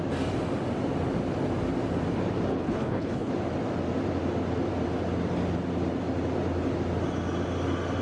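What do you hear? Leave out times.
Nankai electric commuter train pulling out of the station and running past close by: a loud, steady motor hum with wheel clatter over the rails.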